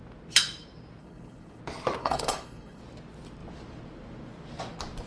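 Handling sounds from a stainless-steel lever ice cream scoop: a sharp metallic click with a brief ring about half a second in, then a short burst of scraping and rustling around two seconds in. A few light clicks near the end as the lid is pressed back onto a plastic ice cream tub.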